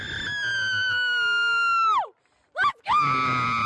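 A person's loud, high-pitched cheering screams: one long held scream that drops in pitch at the end, a short rising yelp, then a second scream that also falls away.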